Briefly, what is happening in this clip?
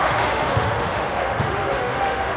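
Many overlapping voices talking and calling across a large, echoing gym, with scattered sharp slaps and thuds of volleyballs being hit and bouncing on the hardwood floor.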